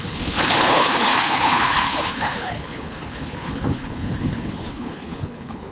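Audi A1 1.6 TDI driving across a wet, watered track surface: about half a second in, its tyres throw up water in a loud hiss lasting nearly two seconds, over the low running of the engine. Then it carries on more quietly.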